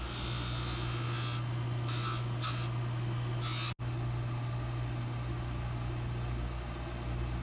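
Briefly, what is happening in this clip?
Electric jeweler's polishing motor running steadily with a low hum while a ring is pressed against a spinning rouge buff, adding a rubbing hiss.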